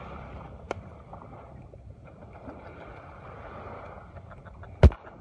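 Hands unhooking a small, freshly caught fish from a lure, over steady wind and water noise at the shore: a sharp click about half a second in and a loud knock about four and a half seconds in, the loudest sound.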